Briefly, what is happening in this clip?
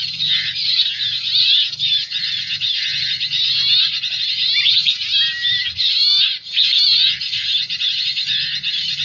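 Dense, continuous high twittering and chirping of small birds, with rapid trills.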